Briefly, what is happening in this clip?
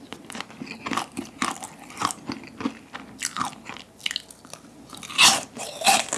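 A large crisp meringue cookie being bitten and crunched while chewing, with a steady run of crackles as it breaks up in the mouth.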